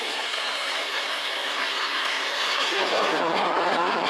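Skis sliding over a groomed piste, a steady hiss of snow that swells louder about three seconds in.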